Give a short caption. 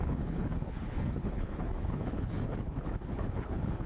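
Heavy wind noise buffeting a helmet-mounted GoPro in an open skeleton housing while riding a road bike at speed.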